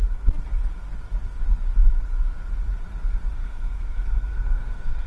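Low, uneven rumble of wind buffeting and ride vibration on the microphone of a camera carried on a moving bicycle, with a faint steady whine above it.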